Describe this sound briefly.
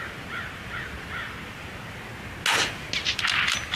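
.22LR bolt-action rifle.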